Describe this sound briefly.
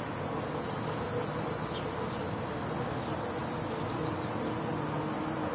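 Cicadas singing: a steady, high-pitched shrill drone that swells and eases in slow waves.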